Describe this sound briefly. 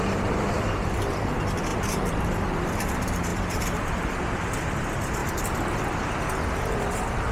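City road traffic: cars and motor scooters passing on a wide street.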